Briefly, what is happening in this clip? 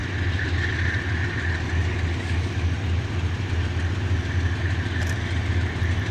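Diesel-electric freight locomotive approaching under power, its engine drone growing steadily louder.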